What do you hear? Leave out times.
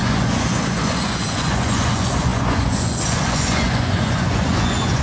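Freight train cars rolling past at speed: a loud, steady rumble of steel wheels on rail with clickety-clack over the joints.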